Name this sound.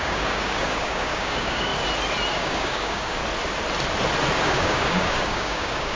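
noise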